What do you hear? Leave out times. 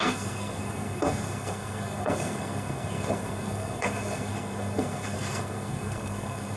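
Wooden spatula stirring and scraping a stiff mass of cooked milk-powder dough around a nonstick kadai.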